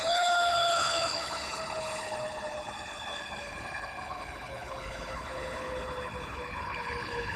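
Fire truck siren winding up steeply in about a second, then sliding slowly down in pitch, with low engine rumble beneath.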